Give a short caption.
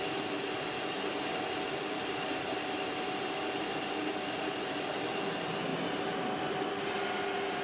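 HOMAG Venture 20 CNC router machining centre running: a steady machine hum with a held tone, broken by a few sharp clacks from the moving head.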